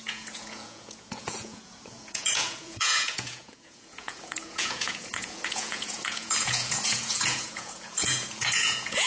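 Irregular clinks and clatters of a dish as a dog eats macaroni from it, with louder clusters of knocks a few seconds in and near the end.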